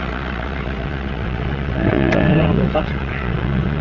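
Isuzu 4JG2 four-cylinder diesel engine idling steadily, with a brief voice and a click about two seconds in.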